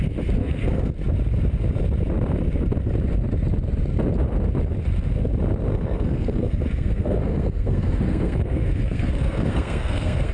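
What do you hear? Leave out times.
Wind buffeting an action camera's microphone as the wearer skis downhill, a loud steady rumble. Over it, the hiss of skis sliding and carving on packed snow comes and goes.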